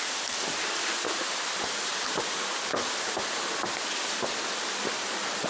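Steady rush of a waterfall heard from behind the falling water, with about a dozen irregular sharp taps of water drops splashing close by, the loudest about three seconds in.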